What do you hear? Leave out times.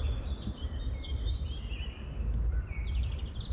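Small songbirds chirping and singing in short, quick, falling phrases over a low rumble of wind on the microphone.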